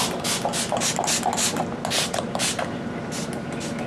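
Pump-mist bottle of makeup setting spray spritzed onto the face about a dozen times in quick succession, each a short hiss, the last ones near the end.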